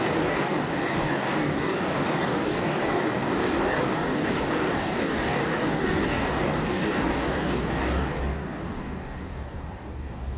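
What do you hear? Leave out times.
A train passing at speed.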